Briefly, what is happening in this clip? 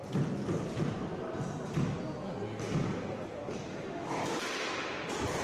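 Squash rally: the ball struck by racquets and hitting the court walls.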